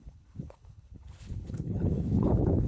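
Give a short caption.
Footsteps through dry grass and brush, with twigs snapping and branches brushing past.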